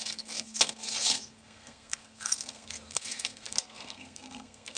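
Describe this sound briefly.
Sandpaper being handled, slid and cut on a wooden bench: a run of short, scratchy rustles, scrapes and clicks.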